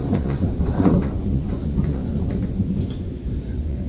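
Drill press table being cranked up its column by hand: a faint, uneven low rattle with a few light clicks from the table's lift mechanism.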